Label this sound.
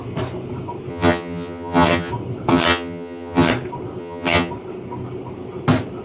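knife chopping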